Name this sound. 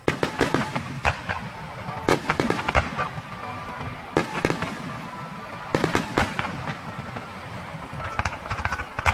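fireworks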